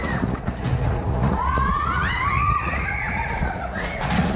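Roller coaster car rumbling along its track, with riders screaming in rising and falling cries about halfway through.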